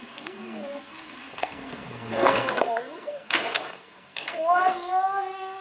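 A young child's voice, talking softly and then holding a long, steady sung-out tone near the end, with a brief sharp clatter in the middle.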